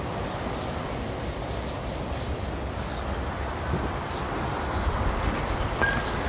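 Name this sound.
bird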